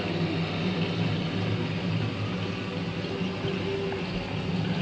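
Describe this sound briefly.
Steady low hum with an even watery hiss from a running saltwater aquarium's pumps and water circulation.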